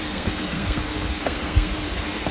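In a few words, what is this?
insects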